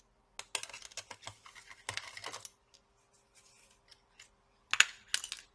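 Quick small clicks and taps of a screwdriver and small parts being handled on an open laptop: a busy run of clicks in the first half and a louder short cluster about four and a half seconds in.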